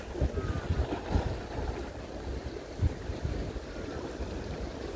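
Wind buffeting the microphone in uneven gusts, over the wash of river water against the shore.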